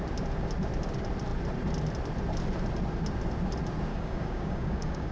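Steady low rumble inside a lorry's cab at motorway speed: engine and road noise.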